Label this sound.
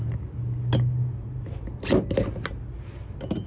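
coffee grinder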